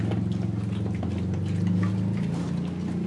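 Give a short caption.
Young pigs eating.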